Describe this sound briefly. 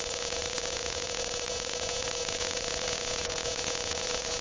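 Stock car running flat out in the cockpit, heard as a harsh, crackly hiss with a steady drone under it.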